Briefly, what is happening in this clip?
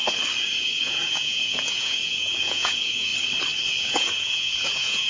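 Steady chorus of crickets keeping up one constant high trill, with a few sharp ticks or snaps scattered through it.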